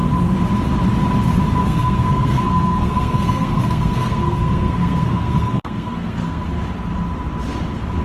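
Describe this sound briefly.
MBTA Green Line light-rail train running through an underground station with a low rumble.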